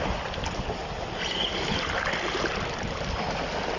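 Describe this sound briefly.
Wind buffeting the microphone over sea waves washing against shoreline rocks, a steady rushing noise.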